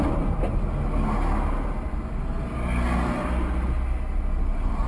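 Car driving, heard from inside the cabin on a dashcam: steady low engine and road rumble.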